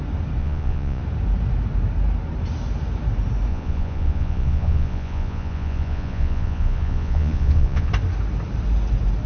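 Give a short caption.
Steady low rumble of a car driving on city streets.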